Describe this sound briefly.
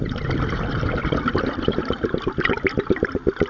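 Scuba regulator exhaust.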